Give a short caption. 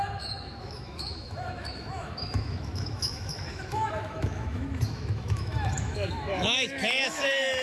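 Basketball bouncing on a hardwood gym floor during play, under shouting voices of players and spectators that echo in the large gym.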